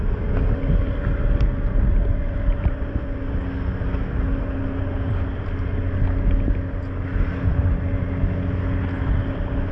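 Boat engine running steadily under way, a constant hum under rushing wind and water noise on the microphone.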